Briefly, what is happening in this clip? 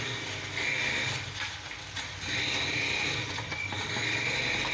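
A metal spoon stirring thick gram-flour (besan) batter in a ceramic plate: wet scraping and sloshing with a few sharp clicks of the spoon against the plate, over a steady low hum.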